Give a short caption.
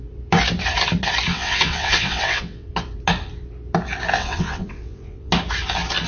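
Metal spoon stirring and scraping in a stainless steel saucepan of thick strawberry syrup, with clinks against the pan's side, working out cornstarch clumps.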